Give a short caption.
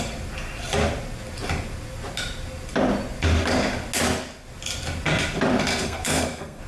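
Irregular metallic clanks, knocks and scrapes as the forward clutch drum of a Ford 4R100 automatic transmission is handled on a steel workbench and pried at with a screwdriver to work its Belleville spring out.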